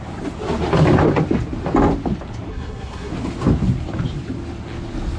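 Irregular knocks and thuds of work aboard a small fishing boat as a trap net is hauled in by hand, over a steady low rumble.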